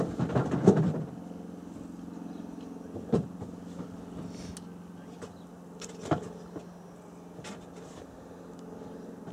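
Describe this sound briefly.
A steady mechanical hum made of several fixed tones runs throughout, like an engine running. Scattered sharp clicks and knocks sit over it.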